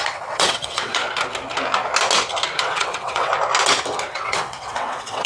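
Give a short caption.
Glass marbles running through a GraviTrax plastic marble run: a continuous rattle of rolling on the track with many sharp clacks as marbles drop and knock against the pieces and each other.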